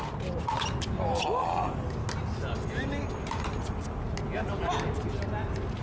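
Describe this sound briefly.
Pickleball paddles striking a hard plastic pickleball during a rally.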